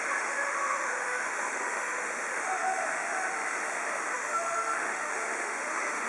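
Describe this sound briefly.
Steady rush of running water from a garden fountain and water channel.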